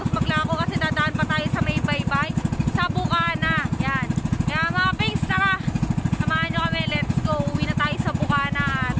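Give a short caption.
Engine of a motorised outrigger boat (bangka) running steadily under way, a constant low drone.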